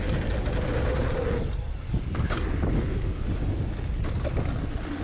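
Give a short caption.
Downhill mountain bike ridden fast on a packed-dirt jump line: knobby tyres rolling and wind buffeting the helmet-camera microphone, with a few sharp knocks from the bike over bumps and landings.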